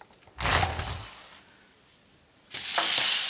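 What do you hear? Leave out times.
Camera handling noise as the camera is repositioned.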